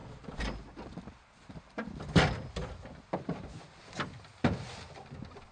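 A Wenonah Escapade canoe being lifted off a pickup truck's roof rack: a string of knocks and thumps as the hull bumps the rack, the loudest about two seconds in, then a few lighter knocks as it is carried away.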